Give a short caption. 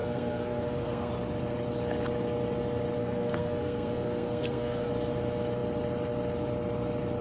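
Brastemp 12 kg top-loading washing machine in its intermediate spin cycle: the motor and spinning basket run at a steady speed with a steady hum and a few faint ticks.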